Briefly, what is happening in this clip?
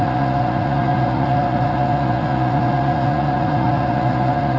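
A 32-line mechanical television's scanning motor running at constant speed: a steady drone made of several held tones, one low and one higher and slightly wavering.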